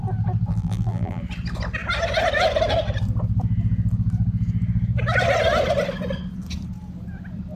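Two loud, rattling poultry calls, about two and five seconds in, each lasting about a second, from a flock of laying hens. A steady low hum runs underneath.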